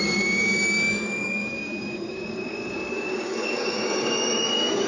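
Small KingTech model jet turbine running, its high whine climbing steadily in pitch as it spools up, over a lower rushing noise.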